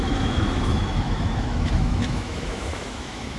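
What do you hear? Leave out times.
Trams and road traffic on a city street.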